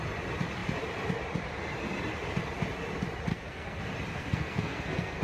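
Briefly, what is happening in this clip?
Passenger train coaches rolling past at speed: a steady rumble, with the wheels clattering over the rails.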